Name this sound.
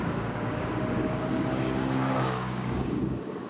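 vehicle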